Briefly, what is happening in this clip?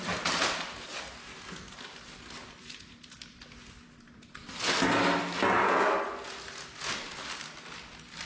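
Packing paper crumpling and rustling and cardboard box flaps being handled while sheet-metal car body parts are unpacked.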